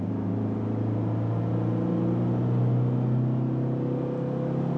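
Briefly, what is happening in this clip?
1999 Nissan Serena Cargo's 2.3-litre LD23 diesel engine, heard from inside the van, accelerating hard through the gears.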